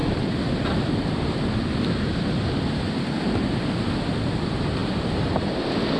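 Whitewater rapids of a creek in high flow: a steady, loud rush of churning water, heaviest in the low end.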